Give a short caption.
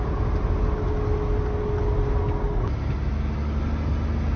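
Propane forklift working in a truck's cargo box, its reversing alarm sounding repeated short beeps over an engine that rises and falls in pitch.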